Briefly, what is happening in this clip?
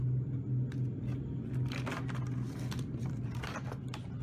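Plastic blister packaging crinkling.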